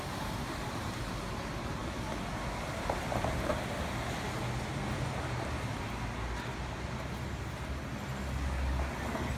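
Street traffic: cars driving past at a street corner, a steady road rumble that swells near the end as one vehicle passes close.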